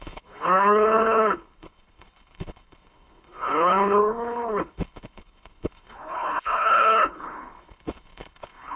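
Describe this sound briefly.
Cattle mooing again and again.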